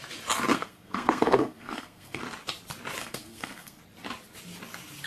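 A person chewing a crunchy puffed-rice shrimp cracker with the mouth close to the microphone: irregular crunches, louder and closer together in the first couple of seconds, then fewer and fainter.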